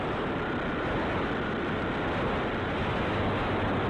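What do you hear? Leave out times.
Motor and propeller of a Wilga model aircraft running steadily in flight, heard up close from an onboard camera as a loud, even drone with a faint, slightly wavering high whine and rushing air noise.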